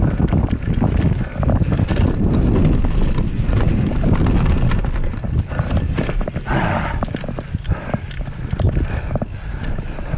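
Mountain bike descending a rough dirt trail: tyres on dirt with a rapid, uneven clatter of knocks from the frame, chain and suspension over bumps, under a heavy low rumble of wind on the microphone.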